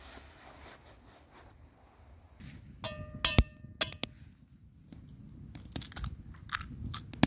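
Eggs being cracked on a stainless steel camping pot: a brief metallic ring about three seconds in, then a run of sharp eggshell cracks and clicks.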